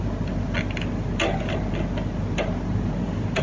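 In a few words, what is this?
fan grille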